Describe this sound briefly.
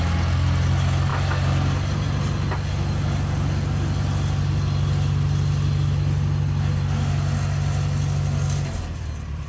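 1950 Farmall Cub tractor's four-cylinder flathead engine running steadily at low speed.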